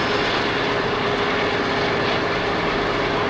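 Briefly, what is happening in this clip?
Southern Pacific diesel freight locomotives working upgrade, a continuous engine drone with a steady whine, fading slowly as the train pulls away.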